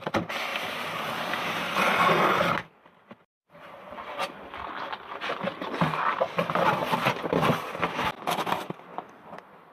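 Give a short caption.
Unboxing handling sounds: a knife slicing through packing tape on a cardboard box, with cardboard and packaging scraping and rustling.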